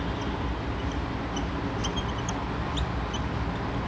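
Whiteboard marker squeaking in many short, high chirps as it writes, over a steady background hiss.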